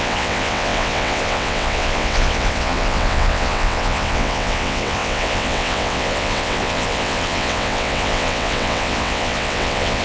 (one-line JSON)
{"title": "Wuhleteich, Berlin - river Wuhle flow", "date": "2018-03-09 17:00:00", "description": "river Wuhle water flow, near pond (Wuhleteich)\n(SD702, SL502 ORTF)", "latitude": "52.53", "longitude": "13.58", "altitude": "45", "timezone": "Europe/Berlin"}